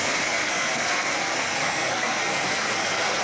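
Rockslide coming down a steep hillside onto a road: loose rock and debris pouring down as one steady rushing noise, with no separate crashes standing out.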